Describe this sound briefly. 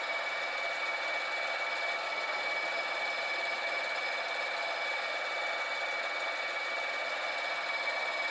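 Sieg mini lathe running with its spindle turning a mild steel bar.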